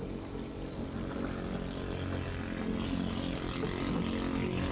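A boat's motor running steadily and getting louder toward the end.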